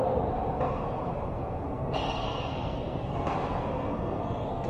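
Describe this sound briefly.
A rally in a sports hall.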